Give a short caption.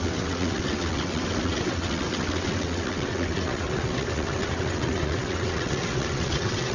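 Bizon Z056 combine harvester running steadily under load while cutting grain: its SW400 six-cylinder diesel engine together with the reel and threshing machinery. It is heard close up from the operator's platform.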